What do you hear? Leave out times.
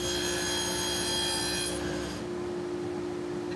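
Metal clinks as dado blades are set onto a table saw's arbor.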